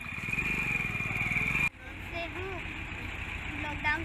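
A motor vehicle's engine running close by, growing louder over the first two seconds, then cut off abruptly.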